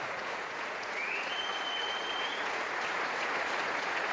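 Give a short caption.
Audience applauding steadily, with a few high whistles and some cheering voices among the clapping.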